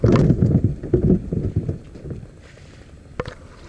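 Irregular knocks and rattles of gear being handled in a kayak for about two seconds, then quiet with a single sharp click about three and a half seconds in.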